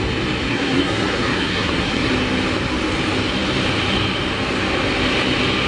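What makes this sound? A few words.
jet airliner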